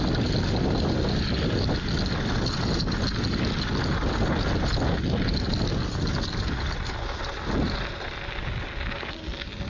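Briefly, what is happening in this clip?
Wind buffeting the microphone as a bicycle rolls over packed snow, with the tyres' rolling noise underneath.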